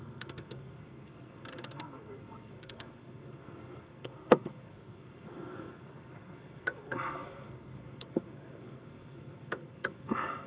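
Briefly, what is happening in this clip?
Scattered metallic clicks and taps of a ratchet and wrench on rear brake caliper bolts as they are tightened to 20 foot-pounds.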